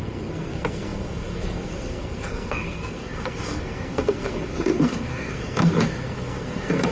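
Wooden ladle tapping and scraping against a stainless steel pot as ghee is spooned in, a few scattered clicks and knocks that come closer together in the second half, over a low steady hum.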